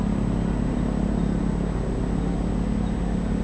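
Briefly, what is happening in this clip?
A motor vehicle engine accelerating over a steady low rumble.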